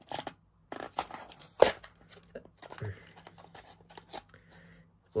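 A small cardboard blind box being torn open by hand: scattered sharp rips, crackles and scrapes of card, the loudest snap about one and a half seconds in.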